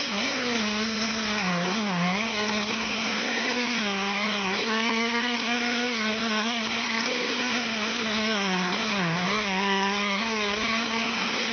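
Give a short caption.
Small high-revving RC car engine running without a break, its pitch climbing and dropping as the throttle is blipped.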